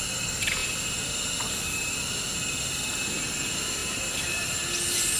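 Steady outdoor background: a constant high insect drone over a low rumble, with a couple of faint ticks about half a second in.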